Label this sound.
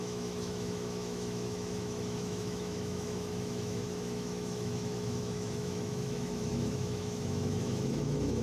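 hot air gun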